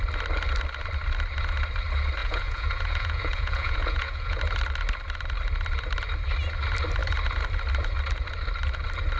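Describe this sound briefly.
Dryland dog cart rolling along the race trail, heard from a camera mounted on the cart: a loud, steady low rumble of wheels and wind on the microphone, with scattered small rattles and clicks from bumps in the ground.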